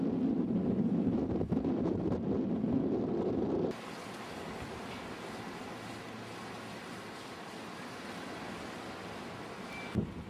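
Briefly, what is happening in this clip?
Wind buffeting the camcorder microphone high on a tower lookout gallery.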